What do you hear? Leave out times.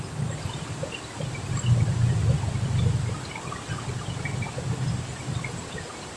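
River water rushing over rocks in a steady flow, with a low rumble that swells and fades.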